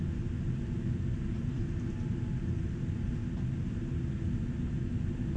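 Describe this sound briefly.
Steady low rumble heard inside the cabin of a Boeing 787-9 taxiing on its GEnx-1B engines at low thrust.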